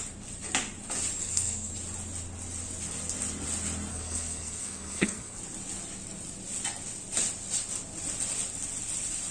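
Scattered light knocks and clicks of laser-cut plywood kit sheets and plastic parts bags being handled on a tiled floor, over a faint low hum.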